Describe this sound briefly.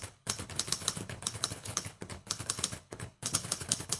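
Typewriter keys struck in rapid runs of sharp clacks with short pauses between runs.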